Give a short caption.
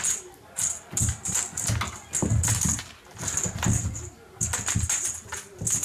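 A kitten scrabbling and pouncing on a wooden floor while tugging a string toy caught on a chair leg: irregular clusters of quick clicks and taps.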